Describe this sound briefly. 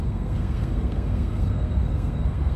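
Steady low rumble and hum inside the passenger car of a double-decker regional train while it stands at a station platform, with a faint steady high-pitched whine.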